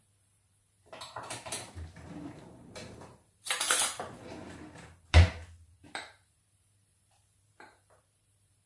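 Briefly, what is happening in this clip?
Spoon and glass bowl clinking and scraping against a blender jar as flour is spooned into it.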